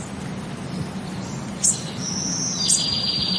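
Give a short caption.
Small birds chirping: sharp, high chirps throughout.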